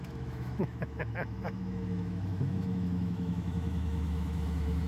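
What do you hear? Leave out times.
1970 AMC Gremlin's 360 V8 engine driving toward the microphone, growing steadily louder as the car approaches and comes alongside.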